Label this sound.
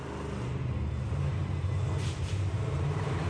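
monster truck engine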